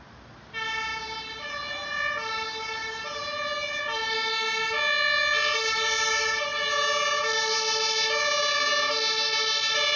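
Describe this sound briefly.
Two-tone sirens (German Martinshorn) on Hamburg fire brigade emergency vehicles, the high and low notes alternating in even steps.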